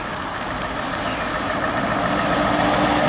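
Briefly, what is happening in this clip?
Scania trucks driving past on a wet road, engines running and tyres hissing on the wet surface.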